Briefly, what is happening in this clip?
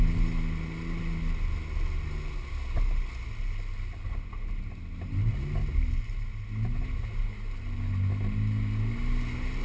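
Jeep Wrangler's engine revving and labouring as it drives through mud.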